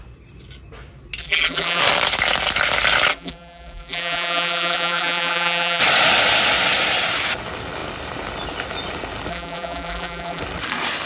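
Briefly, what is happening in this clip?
Mustard and fenugreek seeds going into hot coconut oil in a clay pot and sizzling.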